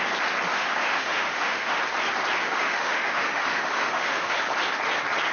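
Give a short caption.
A group of people applauding, the clapping starting abruptly and keeping up steadily.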